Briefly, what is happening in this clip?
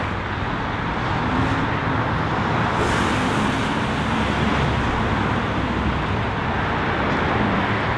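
Steady freeway traffic noise, with cars passing and the sound swelling and easing a little as they go by.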